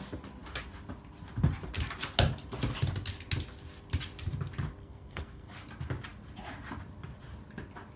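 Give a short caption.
A toy poodle and a ginger kitten play-fighting in a cardboard scratcher: scuffling, with paws and claws scratching and tapping on the cardboard and the wooden floor.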